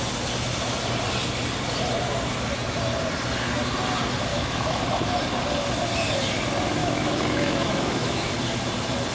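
Steady low background hum, with faint wavering higher sounds drifting in and out.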